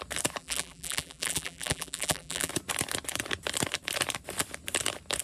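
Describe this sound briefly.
Plastic snack packaging crinkling and rustling in the hands: small clear zip-top bags and a foil-lined pouch being handled, pressed and rubbed, in a dense run of fast crackling clicks.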